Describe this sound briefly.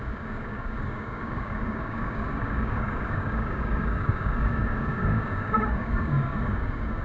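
Honda CBR250 motorcycle engine running at low speed through town, heard from the rider's seat with wind noise over the microphone.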